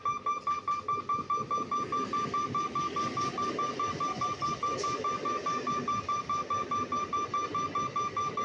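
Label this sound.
crossing bell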